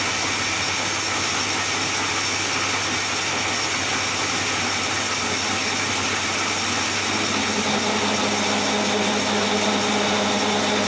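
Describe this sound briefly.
Atlas 10 metal lathe running steadily, turning a thick bar down to diameter: a steady machine whine of several tones over a hiss.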